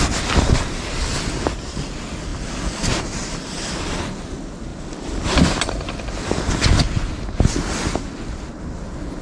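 Rustling of winter clothing and scattered knocks as a person shifts about beside a hole in lake ice, the sharpest knock about five seconds in, over a faint outdoor background.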